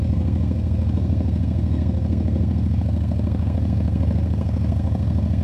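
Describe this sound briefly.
WPB Beast 190 pit bike's 190cc four-stroke single-cylinder engine running just after its first-ever cold start.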